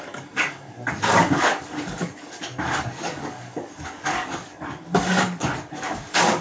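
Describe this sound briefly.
Flat plastering trowel scraping and rubbing across a ceiling in a run of irregular short strokes.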